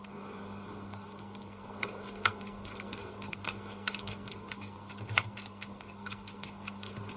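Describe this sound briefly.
Many light, irregular clicks and taps from small parts of an H0 model locomotive being handled and fitted, over a steady low hum.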